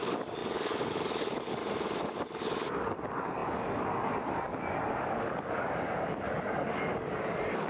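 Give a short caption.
Steady drone of flight-line machinery and engines.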